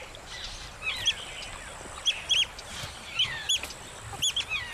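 Otters giving high-pitched chirping alarm calls: short arched chirps, mostly in pairs about once a second, mixed with quick falling squeaks.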